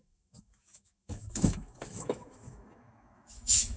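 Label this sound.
truck engine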